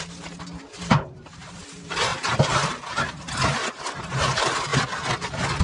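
Cut garden leaves and green waste rustling and crackling as they are gathered by hand and pushed into a galvanised metal bin, with a few dull thumps. A single sharp knock about a second in, and a low steady hum over the first second.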